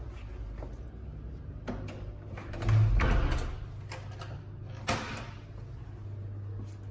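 A wooden toilet-cubicle door being handled: a loud knock-and-swing about two and a half seconds in, then a sharp click a couple of seconds later. A steady low hum lies underneath.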